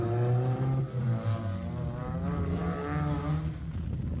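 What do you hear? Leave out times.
Drift car engines revving hard and falling away again and again as the drivers feather the throttle through slides on a wet track.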